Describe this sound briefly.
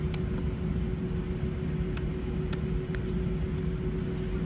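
Steady cabin noise of a taxiing Airbus A320, heard from a window seat over the wing: the low rumble of the jet engines at taxi power with a constant hum.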